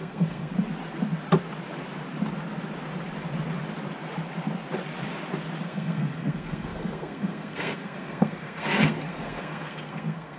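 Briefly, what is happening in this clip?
Sea water rushing along the hull of a sailing yacht under sail, with wind across the cockpit.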